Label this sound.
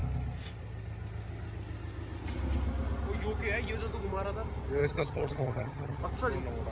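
car engine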